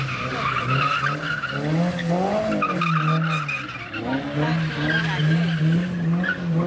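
A car engine revving hard while it drifts and spins its tyres in snow. The revs climb and drop several times and hold high for stretches.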